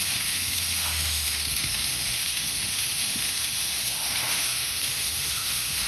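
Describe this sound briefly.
Splash pad water jets spraying and splattering onto wet concrete: a steady hiss of falling water.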